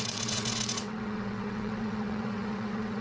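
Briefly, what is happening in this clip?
A steady machine hum throughout.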